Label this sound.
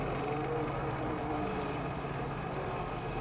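electric motorcycle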